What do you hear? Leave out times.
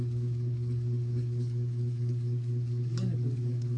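A steady low electrical hum with a few faint clicks over it.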